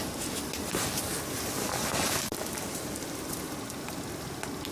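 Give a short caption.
Small fatwood campfire with a pot of snow-melt water heating over it: a faint steady hiss with scattered crackles and sharp clicks, a few of them louder. Some crinkling of a wrapper being handled.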